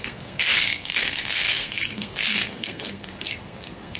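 Crinkling rustles in several bursts, strongest just under a second in and again about two and a half seconds in: a plastic sheet and a rhinestone-covered collar strip being handled by hand.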